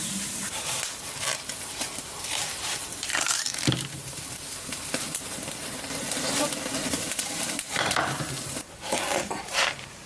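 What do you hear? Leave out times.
A knife slices through raw picanha on a wooden cutting board.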